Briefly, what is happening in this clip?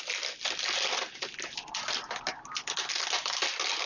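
Foil wrappers of Panini Select football card packs crinkling as hands handle and open them. The crackling runs almost without a break.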